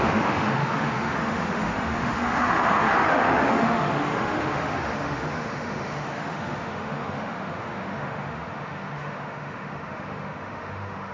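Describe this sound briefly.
Urban road traffic.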